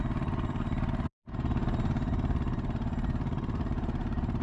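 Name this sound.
engine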